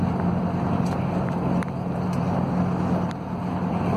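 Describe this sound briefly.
Steady road and engine noise heard from inside a moving vehicle.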